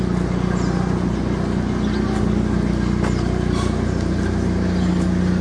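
A steady, low motor hum, like an engine idling, with a few faint ticks.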